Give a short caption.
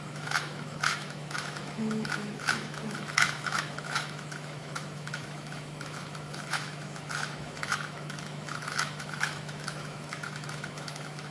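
A 3x3 Rubik's cube being twisted by hand: a quick, irregular run of plastic clicks and clacks as its layers are turned.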